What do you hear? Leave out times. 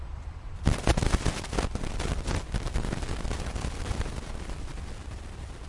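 Wind buffeting the microphone: a steady low rumble.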